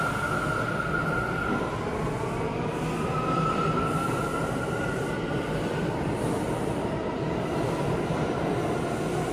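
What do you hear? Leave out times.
R179 subway train pulling out of the station. The motors whine in rising tones as it picks up speed, over the rumble and clatter of wheels on rail, and the noise fades as the last cars leave.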